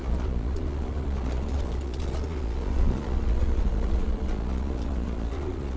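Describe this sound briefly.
Mitsubishi Fuso heavy truck's diesel engine droning steadily under way, its pitch shifting a few times as the engine speed changes, over a steady road-noise hiss.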